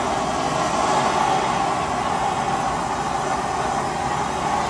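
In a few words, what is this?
blowtorch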